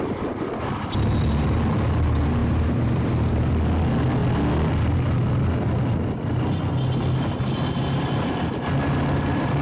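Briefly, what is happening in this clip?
Yamaha R15 sport bike's single-cylinder engine running on the move.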